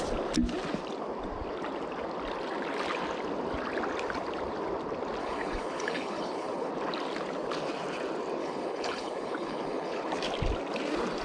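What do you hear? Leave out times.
River current washing and rippling over a shallow gravel shore, a steady gentle noise.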